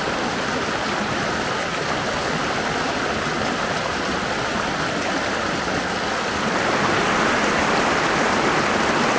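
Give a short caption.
Mountain stream flowing.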